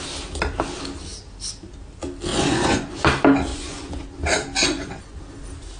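Hands rubbing and scraping against a cardboard phone box on a wooden tabletop as the box's lid is worked loose, in irregular strokes with two sharp clicks about three seconds in.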